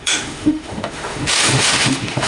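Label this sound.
spoon and bowl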